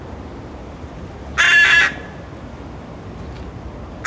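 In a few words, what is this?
crow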